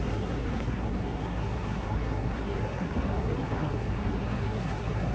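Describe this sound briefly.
Passenger ferry's engine running with a steady, even hum, heard from the deck, over the rush of water along the hull and wind buffeting the microphone.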